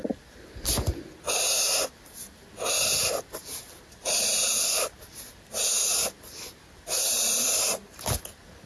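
Felt-tip highlighter dragged across paper in five separate strokes, each about half a second long and about a second apart, marking lines of handwriting. A couple of light knocks come about half a second in and near the end.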